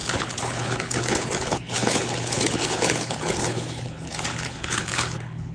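Clear plastic snack bag crinkling as crunchy fried pieces are shaken and tipped out of it by hand onto a plate, a dense run of crackles and rattles that eases off near the end.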